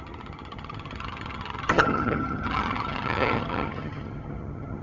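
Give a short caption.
BMX bike riding on concrete paving slabs, the rolling tyres under a steady outdoor hum.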